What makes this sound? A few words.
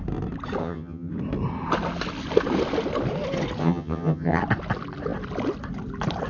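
fish splashing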